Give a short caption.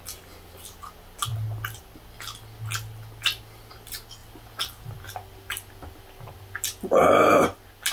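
A person chewing a soft steamed bun (hoppang): a scatter of small, wet mouth clicks.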